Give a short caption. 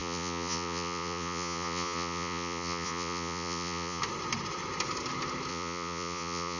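Kobelco SK200 hydraulic excavator running steadily as it digs and swings.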